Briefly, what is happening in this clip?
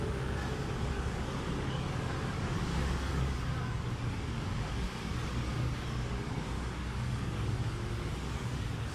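Street traffic: a steady low rumble of vehicles on the road.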